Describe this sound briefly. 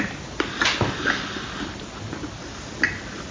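A person chewing a mouthful of a bread sandwich with grilled zucchini, with irregular wet mouth clicks and smacks.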